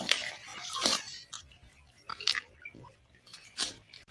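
A hooked fish splashing and thrashing in shallow water, in irregular sudden splashes that are loudest in the first second or so and then grow sparser as it is lifted out.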